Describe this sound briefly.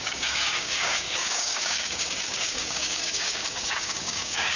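Compressed air hissing hard and steady, swelling and dipping as the jet plays over a perforated metal cylindrical filter element being blown clean.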